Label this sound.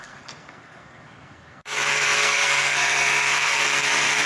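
hammer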